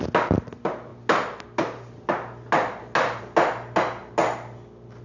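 Repeated sharp knocks on a baby walker's hard plastic tray, about three a second with a short ring after each, stopping a little before the end.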